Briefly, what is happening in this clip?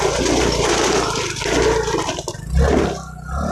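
Motorcycle engine running on a rough stony dirt track, mixed with rattle and wind noise.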